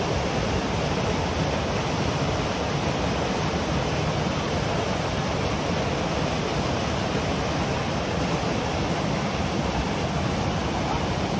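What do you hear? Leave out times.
Small waterfall and rocky mountain stream: white water tumbling over boulders in a steady, unbroken rush.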